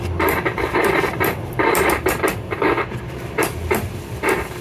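RCA 813K tube radio crackling and scratching in irregular short bursts, with a low hum coming and going, as the chassis is worked on. It is the sound of an intermittent connection, which the repairer puts down to loose tube sockets.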